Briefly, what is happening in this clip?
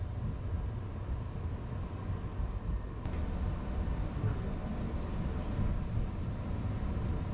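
Portland MAX light-rail car running, heard from inside the passenger cabin: a steady low rumble.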